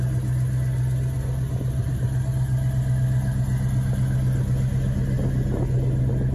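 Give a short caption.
Car engine idling steadily.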